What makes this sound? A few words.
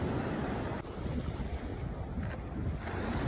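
ocean waves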